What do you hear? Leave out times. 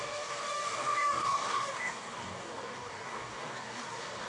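Radio-controlled Mono 1 electric racing boats running at speed.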